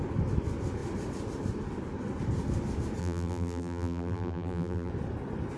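Steady background noise: a low rumble with a fainter hiss over it, level throughout.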